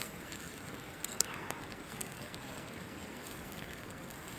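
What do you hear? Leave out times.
Steak sizzling on a wire grill rack over a crackling wood fire, with a few sharp clicks as metal utensils turn the meat on the rack.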